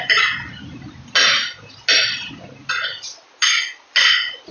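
Metal forks and spoons clinking and scraping against plates while eating spaghetti, about seven sharp clinks in quick succession.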